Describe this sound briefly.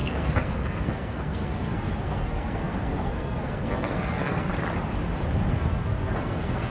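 Busy city street ambience: steady road traffic from buses and cars, with passers-by talking now and then and a few short sharp clicks.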